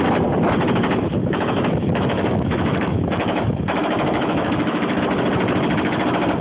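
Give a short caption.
Shipboard machine gun firing long bursts of rapid automatic fire.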